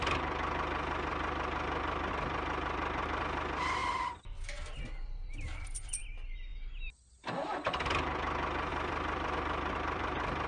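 Tractor engine running steadily. It drops out for a few seconds around the middle, where a few clicks and short high tones are heard, then runs steadily again.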